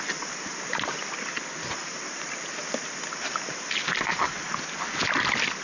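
Splashing in shallow stream water as a hooked rainbow trout is brought to a landing net. There is one short splash about half a second in and a louder run of splashes in the second half, over the steady rush of the stream.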